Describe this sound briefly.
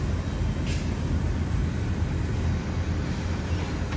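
Steady low rumble and hum of Mitsubishi Electric VRF outdoor units running, their compressors and condenser fans going.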